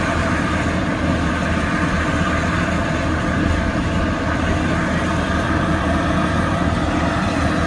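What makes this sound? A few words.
steam locomotive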